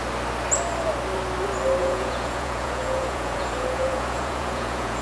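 Forest ambience: a steady thin high-pitched insect whine, with a distant bird giving short, soft, low notes every second or so. A single sharp high chip sounds about half a second in.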